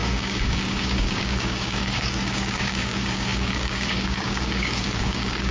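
Floured beef rump roast searing in a hot braiser: a steady sizzle with scattered crackles.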